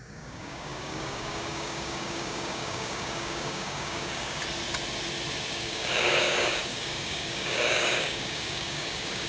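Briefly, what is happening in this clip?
Grundig portable AM radio giving steady static with faint whistles gliding in pitch as it picks up a homemade Tesla coil driver running near 1.25 MHz in the AM band.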